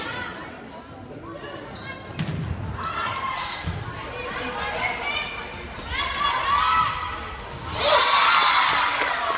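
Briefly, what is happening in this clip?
Volleyball rally sounds in a school gym: the ball being struck and hitting the hardwood floor at intervals, with voices calling out, all echoing in the large hall.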